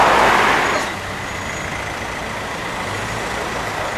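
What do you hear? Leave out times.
A road vehicle passing close by.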